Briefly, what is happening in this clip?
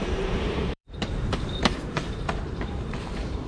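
City street ambience: a steady low rumble of traffic.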